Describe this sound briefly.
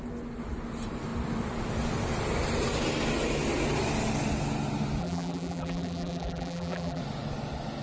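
A motor vehicle passing along the road.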